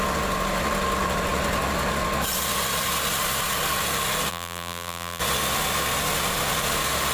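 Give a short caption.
Sawmill machinery running steadily, a continuous engine-like drone with a low hum. The tone shifts abruptly a few times.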